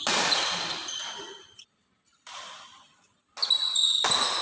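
Badminton rally on an indoor court: sharp racket strikes on the shuttlecock and players' shoes squeaking on the court floor. There is a burst of sound at the start, it goes nearly quiet for a moment in the middle, and more strikes and squeaks come near the end.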